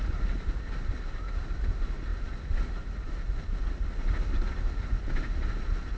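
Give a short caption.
Wind buffeting the action camera's microphone while riding a Xiaomi Mijia M365 electric scooter at speed, a steady low rumble with road noise, and a faint steady high whine above it.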